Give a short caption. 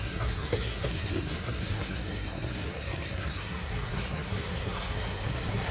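Freight cars rolling past close by: a loud, steady rumble of steel wheels on the rails, with a few clicks.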